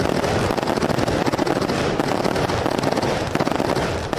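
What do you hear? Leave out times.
Wizard Fireworks 1.4G 225-shot straight salute cake with color tails firing.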